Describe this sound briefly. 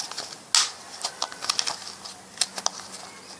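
Thin plastic bottle crinkling and clicking in irregular bursts as it is handled and squeezed while soft modelling-clay patches are pressed onto it.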